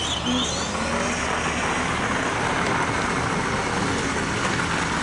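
Road traffic: a vehicle's steady hiss that builds up about half a second in and holds.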